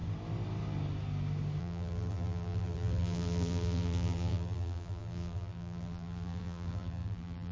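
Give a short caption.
Quad bike engine revving up and down as it drives through shallow water, with splashing spray.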